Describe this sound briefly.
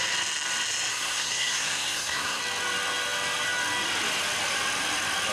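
Woodworking power tool running continuously.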